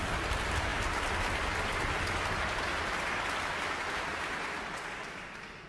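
Concert-hall audience applauding, the applause dying away over the last two seconds.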